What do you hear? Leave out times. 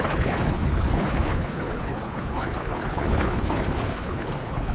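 Wind buffeting the microphone over choppy open sea, with the wash of waves.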